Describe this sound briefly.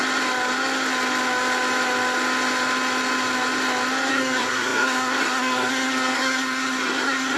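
High-speed countertop blender running steadily at full speed, blending sesame seeds, dates and water into sesame milk.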